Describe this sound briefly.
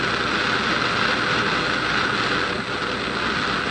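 Handheld gas torch burning with a steady hiss, its flame held on silver in a plaster mold to melt it.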